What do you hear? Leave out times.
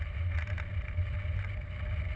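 Airflow buffeting the microphone of a wing-mounted camera on a hang glider in flight: a loud, steady low rumble.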